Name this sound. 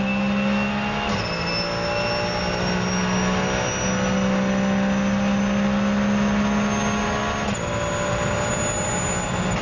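race car engine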